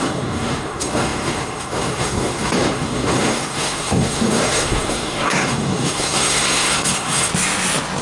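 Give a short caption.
Eating at a table: scattered sharp clinks of a metal spoon against a bowl.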